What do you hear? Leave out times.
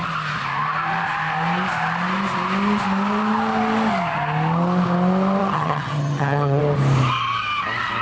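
Drift cars' engines revving hard, rising and falling again and again as they slide through hairpin bends, with tyres squealing and skidding on the tarmac.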